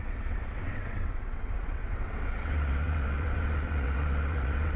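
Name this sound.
motorcycle engine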